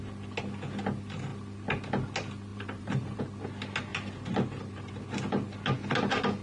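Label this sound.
handling noise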